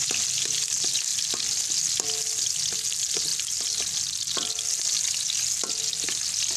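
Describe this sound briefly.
Garlic sizzling in hot cooking oil in a metal wok, stirred with a coconut-shell ladle.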